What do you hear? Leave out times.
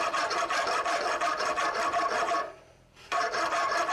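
A hand file rasping loudly across red-hot forged steel (1-inch sucker rod), filing its top flat. It goes in three long runs of scraping.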